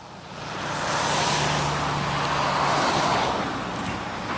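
Road traffic: a car drives past. Its tyre and engine noise swells over the first second and a half and eases off slightly toward the end.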